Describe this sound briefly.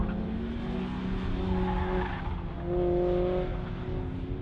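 A sports car running an autocross course, its engine revving up and falling back again and again as it accelerates and slows through the cones, with tires squealing briefly in the tighter turns.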